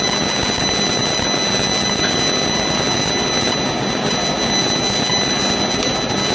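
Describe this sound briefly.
SEPTA Market-Frankford Line M-4 subway car standing at a station platform: the steady hum and hiss of its ventilation and onboard equipment, with a thin steady high-pitched whine over it.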